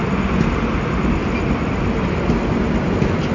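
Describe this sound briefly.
A passenger train pulling out of a station.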